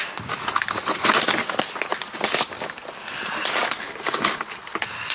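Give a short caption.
Hands handling white peat: scooping it from a metal tray and crumbling and pressing it into a plant pot. Scattered clicks and crackles run throughout.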